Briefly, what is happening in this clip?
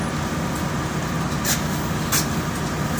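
Inside a Solaris Urbino 12 III city bus, its engine idling steadily while the bus stands.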